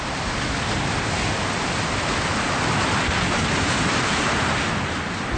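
Heavy ocean surf breaking on rocks and a beach, a steady wash with one wave crashing loudest about halfway through.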